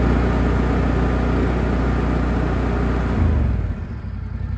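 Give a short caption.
Engine of a Canycom Arafo Keiko radio-controlled slope mower, throttled up by its hand lever to its maximum of about 3600 rpm and held there.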